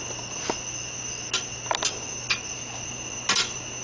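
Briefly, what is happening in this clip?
Steady, continuous high-pitched trilling of a night insect chorus.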